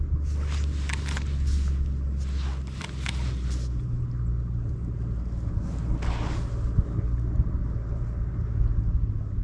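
Wind buffeting the microphone: a steady low rumble with several short, louder gusts.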